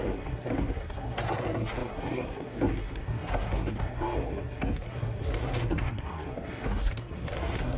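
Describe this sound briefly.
Water rushing and splashing along a racing single scull.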